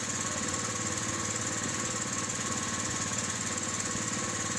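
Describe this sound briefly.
A small engine on an outrigger fishing boat running steadily at an unchanging speed, with a rapid chugging beat.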